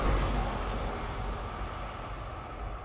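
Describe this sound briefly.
Train passing on the line.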